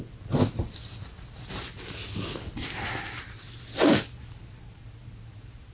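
One short, sharp burst of a person's breath, like a sneeze or snort, about four seconds in, with a few faint short sounds near the start.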